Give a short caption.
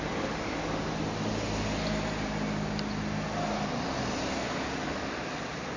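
Honda CBX1000's air-cooled inline six-cylinder engine idling steadily, with road traffic passing.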